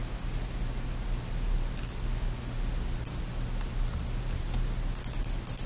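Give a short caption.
Irregular clicks of computer keyboard keys and mouse buttons, some in quick clusters, over a steady low hum.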